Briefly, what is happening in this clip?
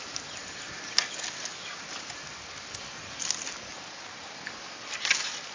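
Wood fire burning in an open pit in the ground, crackling steadily with scattered sharp pops and snaps.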